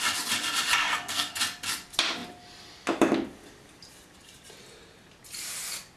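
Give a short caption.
Hand tools working on a steel rear axle beam while its shock absorbers are unbolted: a spanner and ratchet clicking and clinking against metal, with scrapes and knocks. Brief metallic rings recur throughout.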